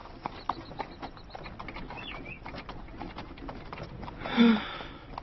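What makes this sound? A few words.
lip popping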